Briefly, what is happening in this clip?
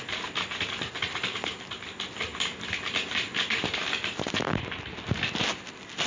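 Fast, uneven typing on a Zebronics ZEB-K35 USB keyboard.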